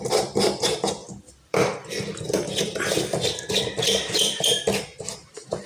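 Screw-base light bulbs being twisted into plastic lampholders: quick scraping and clicking of the bulbs' threaded bases turning in the sockets, with a sharper knock a little under two seconds in.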